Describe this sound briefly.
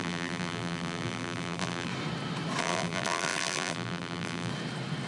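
Small tracked robot's electric drive motors and rubber treads running on concrete with a steady whirring rattle.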